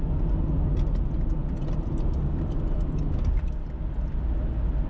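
Steady low road and engine rumble of a moving car heard from inside the cabin, with faint scattered light clicks.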